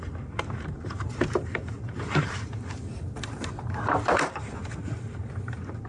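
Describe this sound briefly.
Scattered knocks and clunks of a bagless upright vacuum cleaner being handled and laid flat on the floor.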